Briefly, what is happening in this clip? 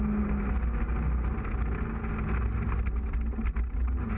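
Motorcycle engine running at speed, its pitch rising and falling several times with the throttle and gear changes, under steady wind noise.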